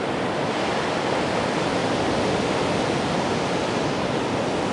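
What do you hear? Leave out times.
Ocean surf breaking and washing up a sandy beach: a steady rush of waves.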